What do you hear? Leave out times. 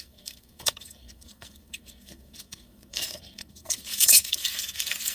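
Chef's knife chopping vegetables and herbs on a wooden cutting board in bursts of quick taps.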